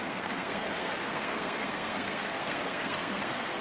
Simpson Lake Spillway, Valley Park, Missouri, USA - Simpson Lake Spillway
Simpson Lake Spillway. Recording of Simpson Lake Spillway